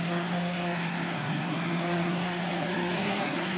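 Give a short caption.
Square-body GMC pickup's engine revving hard through a mud bog pit, its pitch rising and falling with the throttle.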